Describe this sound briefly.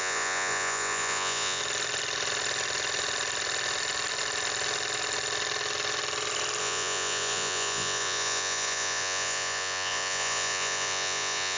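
Jensen Model #75 toy steam engine running steadily, its cylinder exhaust making a fast, even beat over a hiss of steam escaping around the engine.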